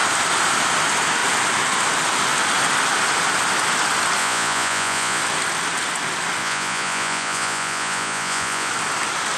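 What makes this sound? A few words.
rain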